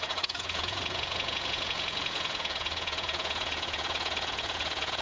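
Tractor engine sound running steadily at a fast, even chugging idle.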